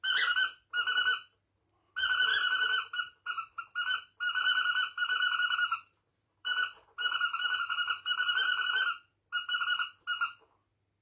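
High-pitched squeaky gibberish voicing a squirrel hand puppet: runs of short chattering squeaks at one steady pitch, broken into syllable-like groups as if talking back. The squeaks stop about a second before the end.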